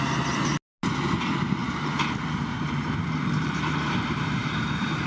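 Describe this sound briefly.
Small Komatsu crawler bulldozer's diesel engine running steadily under load as it pushes dirt.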